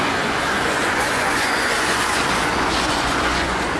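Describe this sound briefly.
Steady city traffic noise on a wet street: a continuous hiss and low rumble of vehicles, with no single event standing out.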